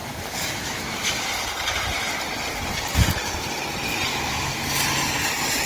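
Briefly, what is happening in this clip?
Gusty southeast wind and rain in a storm.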